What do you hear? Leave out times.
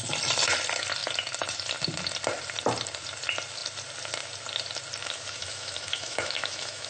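Onion and capsicum pieces sizzling in a nonstick frying pan on high heat, stirred with a wooden spatula that clicks and scrapes against the pan.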